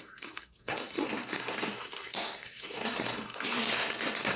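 Plastic courier mailer and honeycomb kraft-paper wrapping crinkling and rustling as the tightly packed parcel is cut with scissors and pulled open, with a sharp snap a little over two seconds in.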